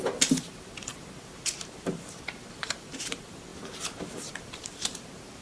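Small paper cutouts being set down and slid on a sheet of paper on a tabletop: scattered light paper rustles and soft taps, about ten in all.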